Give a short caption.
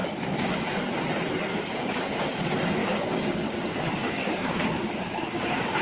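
Passenger train's economy coaches rolling past close by, the wheels running loud on the rails.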